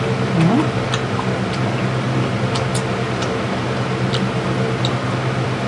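Scattered, irregular mouth clicks and lip smacks of people chewing food, over a steady background hum.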